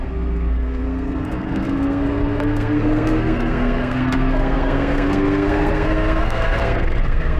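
Porsche Cayman GT4 Clubsport's 3.8-litre flat-six heard inside the cockpit, accelerating hard with the revs climbing steadily for several seconds. Near the end the revs start to fall.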